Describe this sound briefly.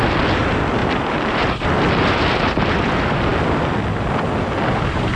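Wind buffeting the microphone of a bike-mounted or rider-worn action camera on a fast mountain-bike descent, mixed with tyres rumbling over the dirt trail.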